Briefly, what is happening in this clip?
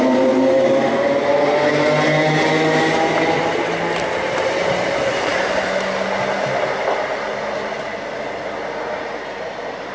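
Class 318 electric multiple unit pulling away and accelerating past.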